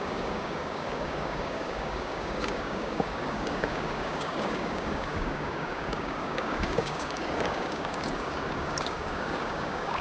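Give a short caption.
Shallow, rocky stream water running steadily, with a few scattered sharp clicks.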